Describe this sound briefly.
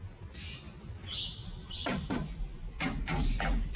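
Hand tool striking wood.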